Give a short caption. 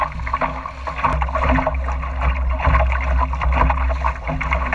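Water rushing and splashing steadily along the hull of a small sailing dory under way through choppy water, full of small splashes, with a low wind rumble on the microphone.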